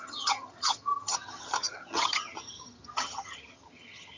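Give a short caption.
A man chewing and crunching mouthfuls of crisp lettuce and braised pork intestines, with many irregular wet mouth clicks and crackles.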